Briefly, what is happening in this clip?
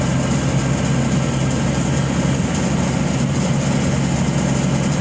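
MAZ-105 city bus heard from inside the passenger cabin while driving: a steady diesel engine drone under tyre noise from the wet road.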